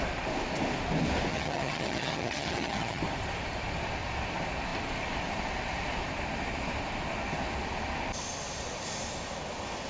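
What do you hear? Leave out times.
Indian passenger train coach running on the rails, heard from the open doorway.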